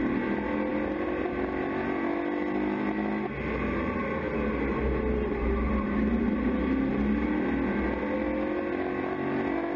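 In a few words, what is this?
race truck engine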